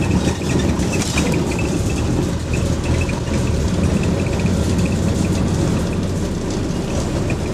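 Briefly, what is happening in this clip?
Bus engine running with a steady low drone, heard from inside the moving bus.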